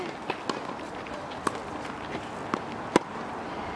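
Scattered sharp knocks of tennis balls being struck and bounced on an outdoor hard court, at irregular intervals, with the loudest about three seconds in, over a faint murmur of voices.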